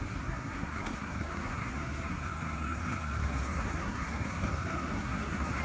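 Diesel engine of a classic Ford C-series E-One fire truck running steadily at low speed as the truck rolls up and comes to rest at idle.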